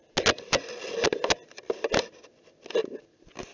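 A quick run of sharp knocks and clatters, a dozen or so, spread unevenly over about four seconds.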